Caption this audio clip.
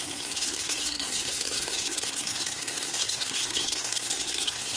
Sound effects > Objects / House appliances
bacon cooking
cooking bacon on the skillet.
bacon, cook, food, skillet